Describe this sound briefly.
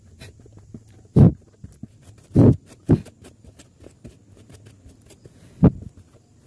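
Brush scrubbing dust off a plastic stand-fan blade assembly and its hub, in quick scratchy strokes.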